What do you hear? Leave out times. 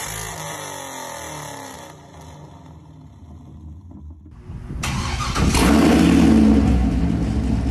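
Chevrolet Corvette C6 V8 exhaust heard from behind the car.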